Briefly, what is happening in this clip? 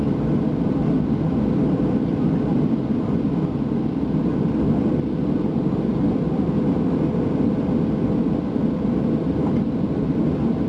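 Steady cabin noise of a Boeing 737-700 with its CFM56-7 turbofan engines running.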